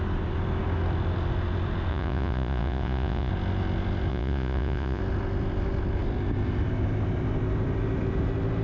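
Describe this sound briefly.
Honda Super Cub C125's single-cylinder four-stroke engine and exhaust running under way.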